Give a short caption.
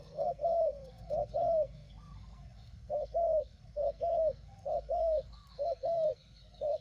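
Spotted doves cooing over and over in quick runs of short, deep, falling coos, the notes at times overlapping as two birds call against each other in a cooing contest.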